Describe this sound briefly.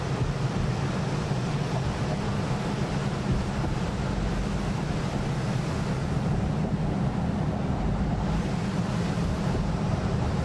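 Floodwater rushing through the open spillway gates, mixed with the car's road and wind noise through an open window, as one steady roar.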